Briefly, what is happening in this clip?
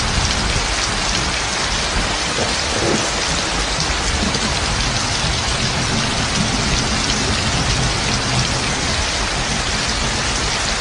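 Heavy rain pouring down steadily.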